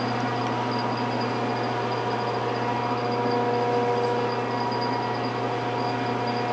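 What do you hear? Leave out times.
Metal-lathe tooling being handled with scattered clinks and clicks.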